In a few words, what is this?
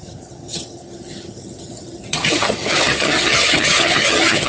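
whisk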